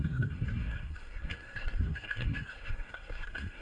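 A small bell on a hunting dog's collar jingles in short, irregular rings as the dog moves through the grass, over a low rumble.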